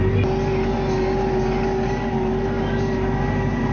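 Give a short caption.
Belarus 952.3 tractor's diesel engine running steadily under load while pulling a plough, heard from inside the cab.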